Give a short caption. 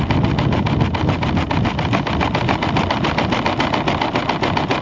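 Air buffeting a weather balloon's camera payload during the climb: a steady rushing on the microphone with a very fast, even fluttering rattle.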